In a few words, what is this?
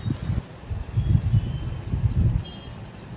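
wind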